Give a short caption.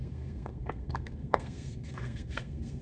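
Small scissors snipping through paper in a string of short, irregular cuts along the outline of a cut-out, with the sheet rustling as it is turned.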